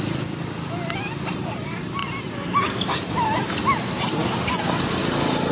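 Baby monkey giving a string of short, high squeaks that rise and fall in pitch, mixed with a few sharp clicks, the loudest near four and a half seconds in.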